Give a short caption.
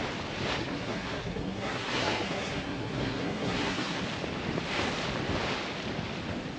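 Wind buffeting the microphone over the rush and splash of waves along the hull of a sailboat sailing hard into a choppy sea.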